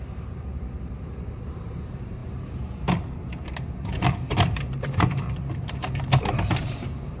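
Plastic clicks and knocks from a Mr. Coffee single-serve coffee maker being handled and its top opened, several sharp taps about halfway through, over a steady low hum.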